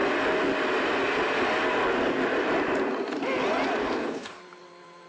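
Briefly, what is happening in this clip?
Car driving along a road, its engine and tyre noise steady.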